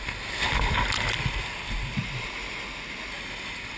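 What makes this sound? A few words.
whitewater rapids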